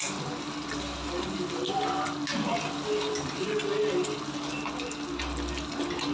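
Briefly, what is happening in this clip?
Silicone spatula stirring a thick onion and tomato sauce in a metal pot: soft stirring with a few light clicks of the spatula against the pot, under a faint steady hum.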